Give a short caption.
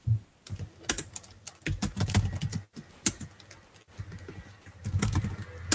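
Typing on a computer keyboard: several short runs of quick keystrokes with pauses between them.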